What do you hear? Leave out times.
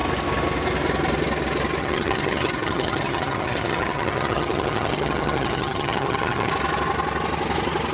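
Diesel-electric freight locomotive hauling a train of tank wagons.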